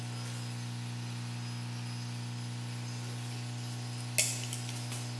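Steady low electrical hum, with one light clink about four seconds in and a few faint ticks.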